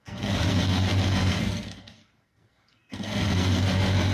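Electric sewing machine stitching a seam through trouser cloth in two runs of about two seconds each, with a pause between.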